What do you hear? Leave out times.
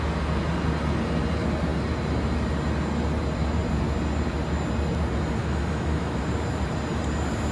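Rooftop air-conditioning plant running: a steady low hum with a faint whir above it.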